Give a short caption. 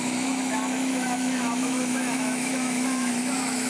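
Duramax turbo-diesel V8 pickup pulling a sled at full throttle.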